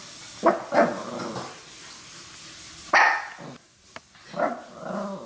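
Maltese dogs barking, about five short barks spread over the few seconds, while they are made to wait for their food.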